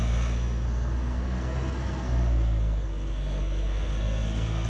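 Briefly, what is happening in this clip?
Jeep engine running while being driven off-road, its pitch rising and falling again and again as the throttle is worked.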